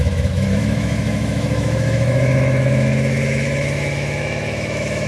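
Second-generation Chevrolet Camaro engine pulling away and accelerating, its pitch rising over the first few seconds, then holding steady and fading slightly as the car drives off.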